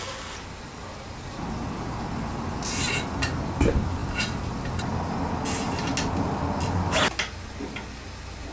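Hands routing a gear shifter cable and its housing along a bicycle frame: rustling and sliding sounds, with a few short raspy bursts and one sharp click about three and a half seconds in.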